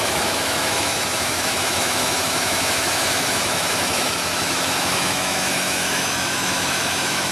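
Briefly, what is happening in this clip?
Four-wheel ATV engine running steadily, close up, while the quad works through deep snow on its winch cable; its pitch rises and falls a little.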